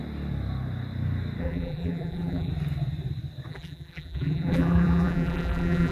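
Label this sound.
vehicle engine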